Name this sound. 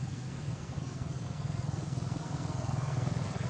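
vehicle engine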